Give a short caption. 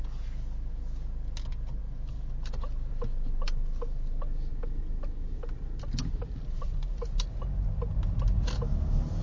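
Inside the cabin of a DS7 Crossback with its 2.0 BlueHDi four-cylinder diesel.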